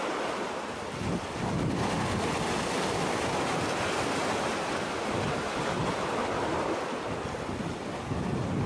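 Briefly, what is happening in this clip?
Wind and water at the shore.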